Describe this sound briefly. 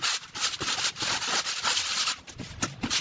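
A wooden straightedge being scraped back and forth across wet sand-and-cement floor screed to level it.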